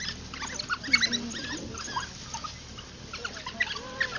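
African wild dogs (painted wolves) giving many rapid, high-pitched twittering chirps and squeaks, the excited calls of a pack crowding around one dog to share food.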